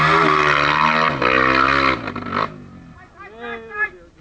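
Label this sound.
dirt bike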